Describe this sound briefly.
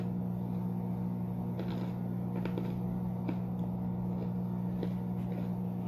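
A steady low hum with faint chewing and small mouth clicks from eating tater tots and a cheeseburger.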